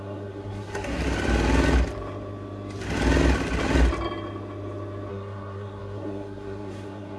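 Sewing machine stitching a lining hem in two short runs, one about half a second in and one about two and a half seconds in, over a steady hum.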